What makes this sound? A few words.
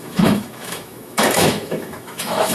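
handling knocks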